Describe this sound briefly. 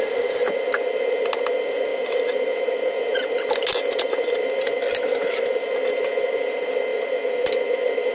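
Plantain slices sizzling steadily in a pan of oil, with scattered clinks and scrapes of a spoon and utensils against a glass mixing bowl.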